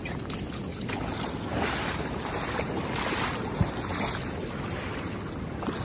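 Rushing river water with wind buffeting the microphone, louder water splashing about two and three seconds in, and a single sharp knock near four seconds.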